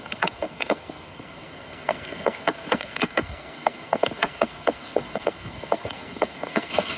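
Irregular sharp clicks and taps, a dozen or more at uneven spacing, some in quick pairs, over a faint steady outdoor background.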